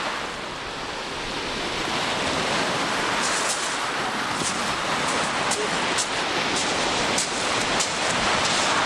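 Small waves breaking and washing over a shingle beach, a steady rushing hiss, with scattered crunches of pebbles from about three seconds in.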